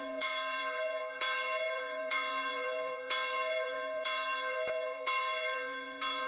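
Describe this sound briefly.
A single swinging bronze church bell rung for Mass.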